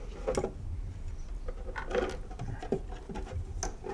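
Light handling noise of the back panel of an old tube radio being worked loose and lifted off its cabinet. A few sharp clicks and knocks come through, the loudest about two seconds in.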